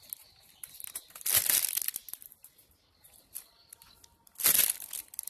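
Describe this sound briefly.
Plastic piping bag crinkling and rustling in irregular bursts as it is squeezed by hand to pipe whipped cream, with small clicks in between.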